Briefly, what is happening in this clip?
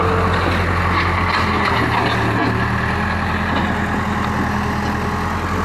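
Case 580K backhoe's diesel engine running.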